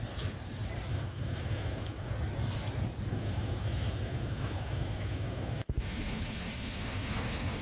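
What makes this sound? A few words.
insect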